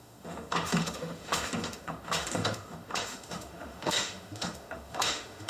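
Hydraulic floor jack being pumped by hand to lift the front of a car, with a click or clank at each handle stroke, about one a second.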